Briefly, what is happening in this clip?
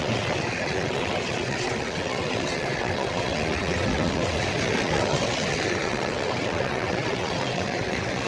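Loaded Herzog HZGX freight cars rolling steadily past close by, a continuous rumble of wheels on rail with clickety-clack over the rail joints.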